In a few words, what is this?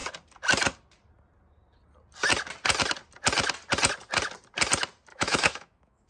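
gel blaster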